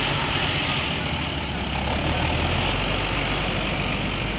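Intercity coach's diesel engine running close by as the bus rolls slowly past and pulls away.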